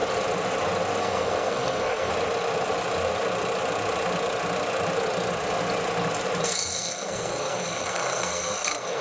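Bench-top combination belt and disc sander running steadily. About six and a half seconds in, a small nickel arrowhead is pressed to the abrasive and a brighter, hissing grind takes over until near the end.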